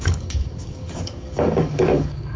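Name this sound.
blower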